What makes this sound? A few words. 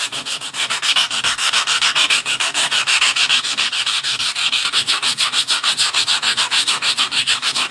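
sandpaper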